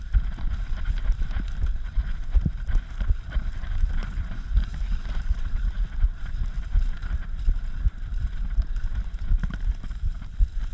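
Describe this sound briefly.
Wind rumble on the camera and a constant jumble of knocks and rattles as a cyclocross bike is ridden fast over rough, bumpy grass.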